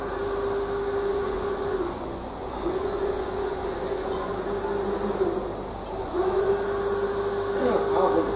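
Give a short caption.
UV flatbed printer running: the print-head carriage makes a steady high whine and a lower hum as it sweeps back and forth across the bed.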